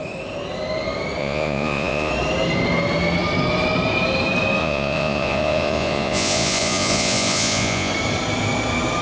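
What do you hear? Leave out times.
GVB metro trains running through the station.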